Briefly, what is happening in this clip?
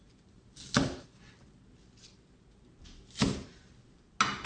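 Chinese cleaver chopping through bok choy stalks and hitting a bamboo cutting board.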